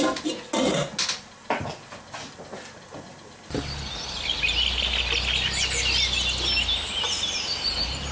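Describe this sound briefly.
A metal spoon clinking against a stainless steel cooking pot and glass spice jars, in sharp irregular clinks and taps.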